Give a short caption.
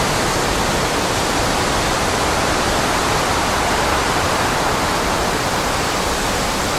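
Forest ambience.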